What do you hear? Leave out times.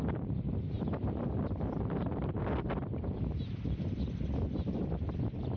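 Wind buffeting a phone's microphone: a steady, loud low rumble, with scattered short clicks throughout.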